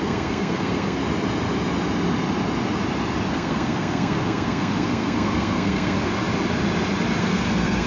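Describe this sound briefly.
Amtrak passenger coaches rolling past a station platform.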